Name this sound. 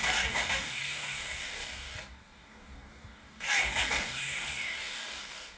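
motorcycle starter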